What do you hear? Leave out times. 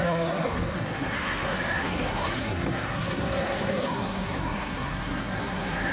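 Highway traffic passing close by: semi trucks and cars going past one after another, with a continuous rush of tyre and engine noise and a pitch that rises and falls with each pass.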